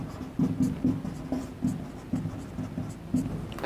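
Marker pen writing on a whiteboard: a series of short, faint strokes that stop about three and a half seconds in.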